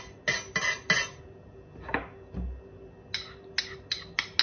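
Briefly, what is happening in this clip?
Metal spoon stirring oat porridge in a stainless steel saucepan, clinking and scraping against the pot. First comes a run of quick separate clinks and taps.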